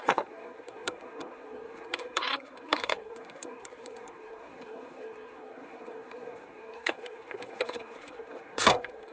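Handling noise of thin twine being wound tightly around a bamboo gig handle: scattered light rustles and clicks, the loudest about eight and a half seconds in. A steady hum runs underneath.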